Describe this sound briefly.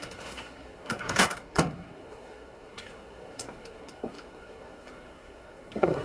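Pliers and a cast-iron bench vise being handled on a workbench while a screw is worked out: scattered metal clicks and knocks.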